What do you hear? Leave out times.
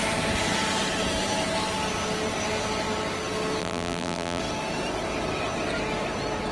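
Quadcopter drone in flight with a water bottle hanging beneath it, its propellers giving a steady multi-pitched whine that fades slowly as it flies off.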